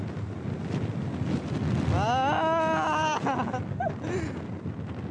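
Wind buffeting the microphone of a scooter ridden at about 65 km/h, over steady road and engine noise. About two seconds in, a person's drawn-out pitched voice rises and holds for a little over a second.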